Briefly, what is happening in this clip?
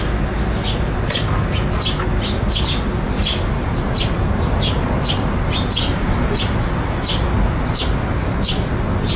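Eurasian tree sparrow chirping over and over.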